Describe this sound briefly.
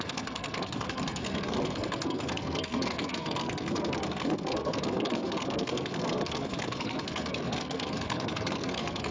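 Twin Whipple-supercharged racing engines of a Fountain offshore powerboat idling, a loud, steady rumble of rapid exhaust pulses.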